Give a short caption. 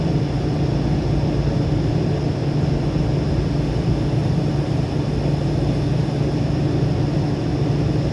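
A steady low hum with a hiss over it, unchanging throughout, with no distinct events.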